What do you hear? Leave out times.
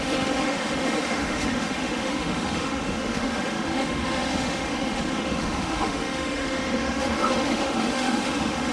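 An engine running steadily, a constant drone that does not change.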